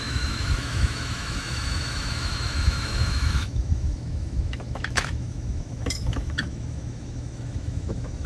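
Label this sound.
cordless drill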